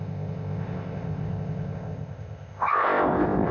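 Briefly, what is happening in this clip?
Wind buffeting the microphone in strong gusts.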